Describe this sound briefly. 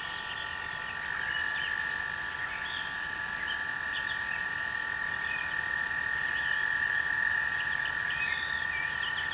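A steady, high-pitched chorus of trilling frogs, with small birds chirping in short bursts over it.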